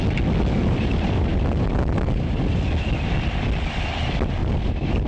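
Tractor-drawn ScanStone de-stoner working soil: a steady low rumble of engine and machinery, with wind buffeting the microphone.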